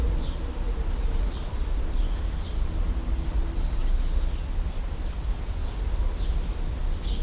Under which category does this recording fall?
Soundscapes > Nature